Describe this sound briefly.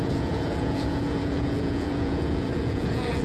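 New York City subway train running, heard from inside the car: a steady low rumble from the wheels on the track.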